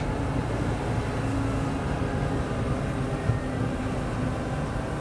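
Steady low rumble of a tram in motion, heard from on board: motors and wheels running along the rails.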